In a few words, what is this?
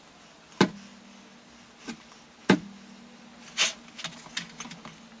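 bandsaw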